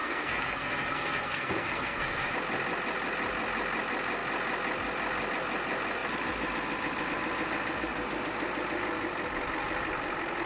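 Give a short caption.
1989 Ford F-250's naturally aspirated 7.3L IDI V8 diesel engine running steadily at idle.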